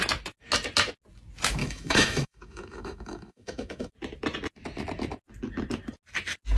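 A hand tool scraping and carving a caribou antler in short, irregular strokes, with one louder scrape just under two seconds in.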